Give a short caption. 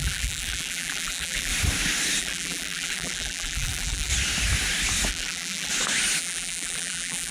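A steady, high-pitched insect chorus hisses through the forest, with soft, scattered footsteps on a dirt trail.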